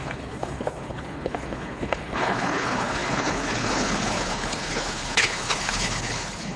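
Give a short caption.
A car's engine running with traffic noise around it.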